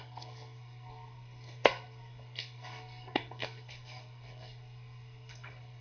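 Scattered light taps and clicks of things being handled, about half a dozen over several seconds, the loudest about one and a half seconds in, over a steady low hum.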